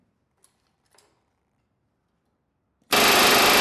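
Pneumatic rivet gun hammering for just under a second near the end, driving a rivet through a tungsten bucking bar laid on a paint stick over an aluminium rib; a rapid, loud rattle. A couple of light clicks of parts being handled come before it.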